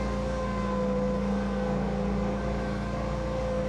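Engine of a tracked amphibious vehicle running steadily at a constant pitch as it crawls along the flooded road edge.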